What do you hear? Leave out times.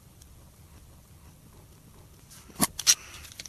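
Small hand clamps being handled and fitted onto a plywood box: scattered sharp clicks and clacks of clamp parts against each other and the wood, in short clusters with pauses between.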